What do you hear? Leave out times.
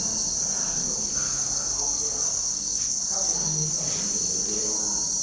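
Insect chorus making a steady, high-pitched drone.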